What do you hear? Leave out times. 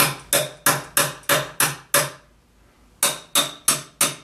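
Ratchet wrench clicking as a bolt on a sculpture armature's metal rod clamp is worked.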